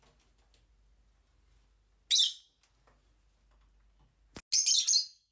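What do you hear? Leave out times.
Small pet parrots squawking and chirping: a string of sharp, high calls at irregular intervals with softer chirps in between.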